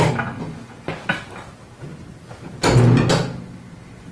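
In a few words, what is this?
tire changer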